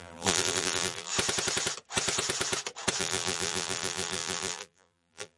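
Airsoft gun firing full-auto, a fast rattle of shots at roughly ten half a second in several long bursts with short breaks, for about four seconds, followed by one single shot.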